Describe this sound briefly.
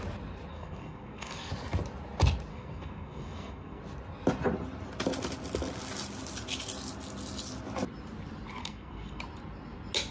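Objects being handled and set down on a desk, including a tablet case and small boxed-milk cartons. Scattered light knocks and taps.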